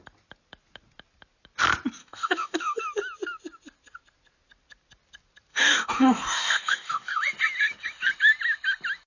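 A person laughing in two high-pitched fits, one starting about one and a half seconds in and another about five and a half seconds in. Faint quick ticking, about four a second, runs before the first laugh.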